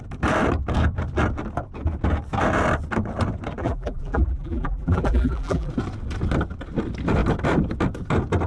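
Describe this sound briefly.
Flexible corrugated plastic conduit with cables inside, fed by hand through holes in a van's bare steel pillar and roof rail, scraping and clicking against the metal in irregular bursts.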